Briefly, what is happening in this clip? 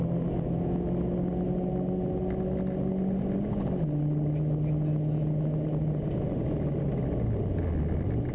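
Renault Clio 172 Cup's 2.0-litre four-cylinder engine running hard under load on track, heard loud inside the cabin. The revs hold high with gear changes.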